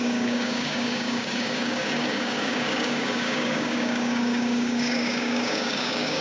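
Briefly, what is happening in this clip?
Wood lathe spinning a wooden spindle with a steady hum, while a skew chisel cuts it: a hiss of shaving that swells and drops with each pass of the tool.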